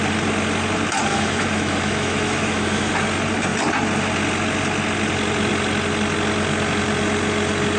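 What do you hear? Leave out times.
Komatsu WB140-2 backhoe loader's diesel engine running steadily while the backhoe arm digs, with a few short sharp knocks from the bucket and arm working the dirt.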